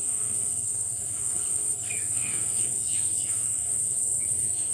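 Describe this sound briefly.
A steady, high-pitched insect drone.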